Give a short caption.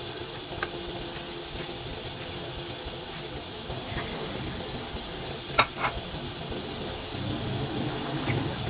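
An aluminium pot of broth and napa cabbage heating on a stove, with a steady hiss throughout and a few sharp ticks.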